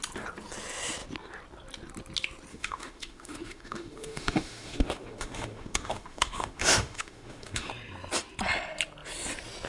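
Close mouth sounds of people biting and chewing raw lemon slices: irregular wet crunches, smacks and slurps, with a couple of louder bites about 5 and 7 seconds in.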